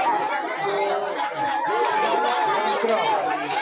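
A bamboo transverse flute holding one long, steady note under the loud chatter of several people talking around it.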